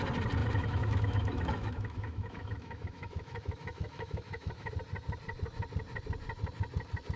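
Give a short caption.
3-inch scale Fowler R3 showman's steam traction engine running under way with a loud, rapid, steady beat.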